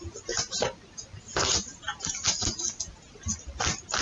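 A tarot deck being shuffled and cut by hand: quiet, irregular clicks and flicks of card edges tapping and sliding together.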